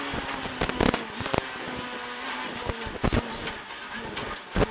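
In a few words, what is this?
rally car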